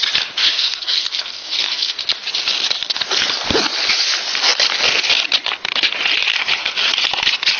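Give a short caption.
Paper crinkling and tearing.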